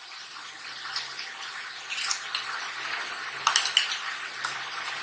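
Metal spoon stirring tartar sauce (mayonnaise with chopped pickles and onion) in a small bowl: soft wet squishing with a few light clinks of the spoon against the bowl in the second half, over a faint steady low hum.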